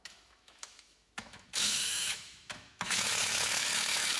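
DeWalt cordless driver backing out 8 mm bolts from an engine side cover: a few light clicks, a short run about one and a half seconds in, then a longer steady run from about three seconds in.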